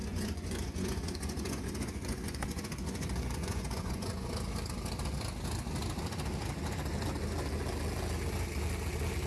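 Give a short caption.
V8 engine with a four-barrel carburettor, fitted in a Datsun Z-car drag car, idling loudly and steadily with a deep, even rumble.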